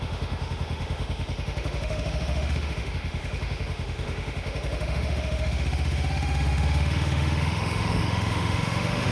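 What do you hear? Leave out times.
Kawasaki Ninja 300's parallel-twin engine under way, its revs climbing in several pulls through the gears.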